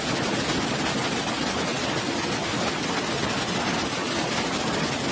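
Steady, unbroken rush of a waterfall pouring into a pool.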